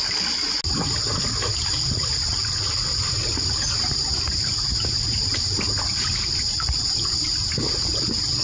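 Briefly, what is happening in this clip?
Water trickling and flowing, under a steady high-pitched insect drone.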